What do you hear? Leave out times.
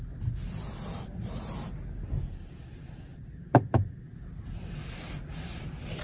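A hand brushing and rubbing over a car's interior door panel: the grained soft-touch upper panel, the gloss-black trim and the stitched armrest.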